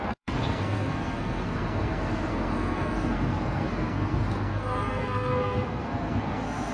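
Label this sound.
traffic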